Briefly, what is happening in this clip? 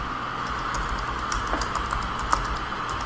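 Typing on a computer keyboard: quick runs of light keystrokes with short pauses between them.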